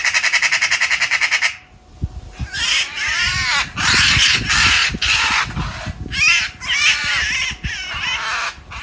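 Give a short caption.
Eurasian magpie giving harsh, rapid rattling chatter.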